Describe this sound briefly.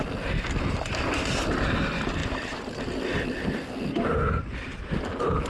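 Giant Reign Advance enduro mountain bike racing down a dirt trail: a steady rumble and hiss of tyres and drivetrain rattle, with wind on the microphone.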